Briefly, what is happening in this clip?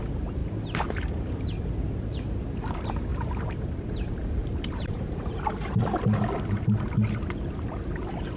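Shallow muddy water sloshing and splashing as someone wades and gropes for fish by hand.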